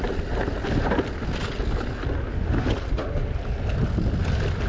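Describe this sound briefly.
Wind rushing over the microphone while an enduro mountain bike rides down a rough trail, with frequent short clatters and knocks from the tyres and bike over stones.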